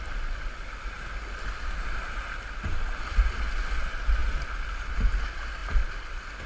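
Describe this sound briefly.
Rushing water of a river in flood, heard from a kayak running its rapids, with a heavy low rumble of wind on the microphone.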